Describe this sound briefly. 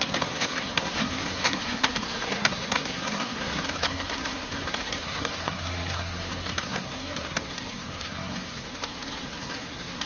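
Heavy rain shower, with dense drops ticking on roof and sill surfaces over a steady rush of rain.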